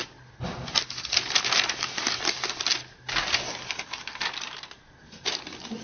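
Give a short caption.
Hands handling a clear plastic comic bag and cardboard, crinkling and rustling in three spells of quick, dense crackling.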